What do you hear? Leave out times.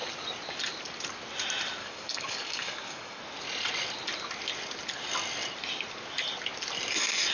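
Irregular clinks, taps and scrapes of cooking utensils and food being handled during cooking.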